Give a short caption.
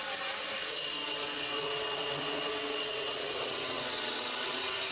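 Electric angle grinder running and cutting, a steady loud grinding whose motor pitch dips and recovers several times as the disc bears into the work.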